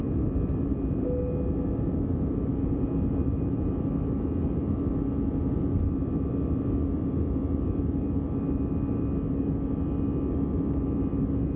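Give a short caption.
An Airbus A320 in flight, heard from inside the cabin over the wing: the steady roar of the jet engines and rushing air, with a steady hum running through it.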